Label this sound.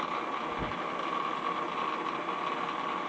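lathe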